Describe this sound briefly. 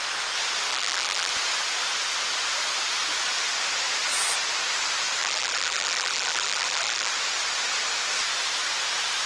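Steady rush of white water tumbling down a river cascade and over a weir.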